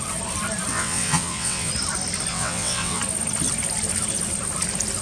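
Domestic ducks dabbling in shallow weedy water: many small splashes and bill clicks as they sift the mud, with one sharper click a little under one and a half seconds in.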